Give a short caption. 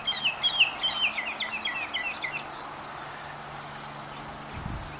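Northern mockingbird singing: a long run of varied high phrases, each a quick series of repeated notes.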